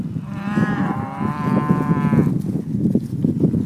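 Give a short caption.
Holstein-Friesian dairy cows mooing as the herd moves.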